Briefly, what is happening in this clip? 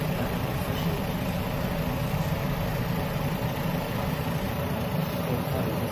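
Glass OTIS machine-room-less traction elevator cab on the move, heard from inside the cab as a steady low rumble with a faint even hum above it.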